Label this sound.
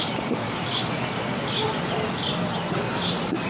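chirping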